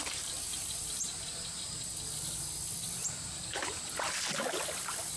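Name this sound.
fish splashing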